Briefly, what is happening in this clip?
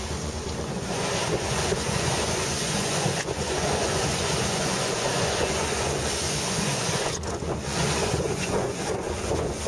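Wind buffeting the microphone over the steady rush of sea water along the hull of a maxi sailing yacht under way.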